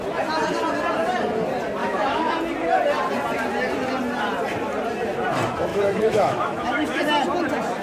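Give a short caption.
Many people talking at once in a crowded market: steady, overlapping chatter with no break.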